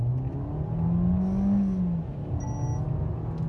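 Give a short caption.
Citroën C4 Lounge's turbocharged 1.6 THP four-cylinder, run without its paper air filter element, accelerating from a standstill with the automatic gearbox in D.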